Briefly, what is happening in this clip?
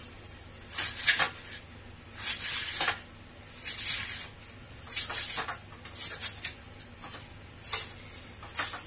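Kitchen knife slicing lettuce into thin shreds on a plate: short crisp crunching strokes.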